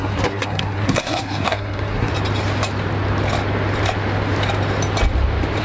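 Camping gear clinking and rattling on a loaded backpack as a person walks, with many short, irregular clicks and clinks over a steady low hum.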